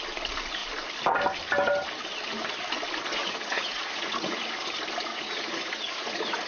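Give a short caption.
Steady rush of running water, with a few brief, short sounds over it.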